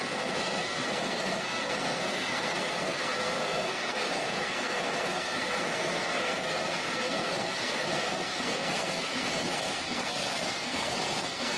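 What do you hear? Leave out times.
JR Freight EF210 electric locomotive and a long rake of container wagons passing close by. The sound grows louder as the train approaches.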